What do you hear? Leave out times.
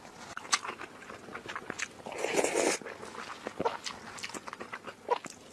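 Close-up eating sounds from a bowl of spicy noodles: wet smacks and clicks of chewing.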